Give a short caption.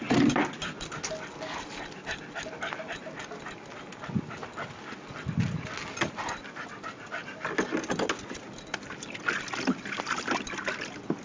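A dog splashing and wading in water in a plastic paddling pool, with scattered small splashes and several louder sudden splashes.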